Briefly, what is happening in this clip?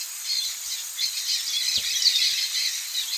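Amazon rainforest ambience: a steady high drone of insects with bird chirps.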